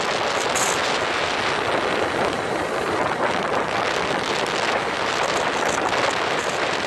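Motorcycle under way on the road: engine running steadily under wind noise on the microphone, one dense unbroken sound.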